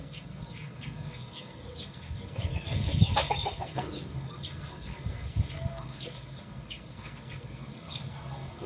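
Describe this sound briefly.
Chickens clucking and calling off and on.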